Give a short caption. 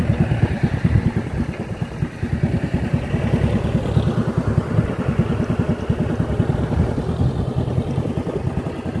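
Motorcycle engine running steadily under way on a dirt track.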